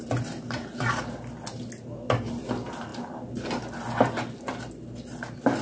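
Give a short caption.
Wooden spatula stirring a thick, wet stew in a non-stick pot: faint, soft squelching with a few light knocks against the pot.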